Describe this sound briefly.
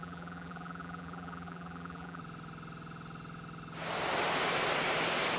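Airbrush hissing as it sprays paint onto a fishing lure, in bursts.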